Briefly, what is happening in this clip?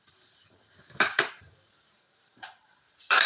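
Metal clicks and a short clatter as the whistle weight is set onto the vent pipe of an aluminium pressure cooker lid, readying the cooker to build pressure.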